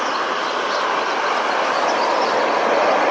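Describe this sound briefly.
Airbus A330-200 twin turbofan jet engines at take-off thrust as the airliner climbs out and passes overhead.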